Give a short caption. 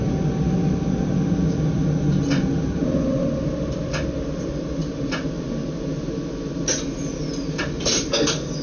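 Driver's cab of a DDZ double-deck electric train running along the line.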